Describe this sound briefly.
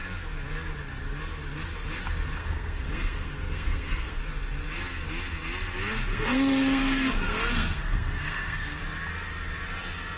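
Polaris Pro RMK Axys snowmobile's two-stroke engine running through deep snow, its pitch rising and falling as the throttle is worked.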